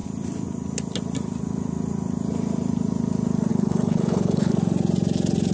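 A motor vehicle's engine running and drawing closer, growing steadily louder. Two sharp clicks about a second in.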